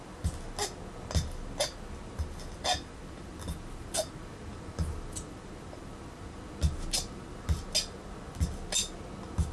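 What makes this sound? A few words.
foil piercing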